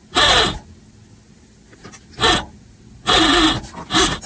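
Five short, breathy exhalations from a woman, spaced unevenly, with quiet between them.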